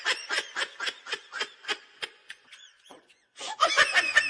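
Children laughing hard: high-pitched laughter in quick, rhythmic bursts that stops about two and a half seconds in and starts again near the end.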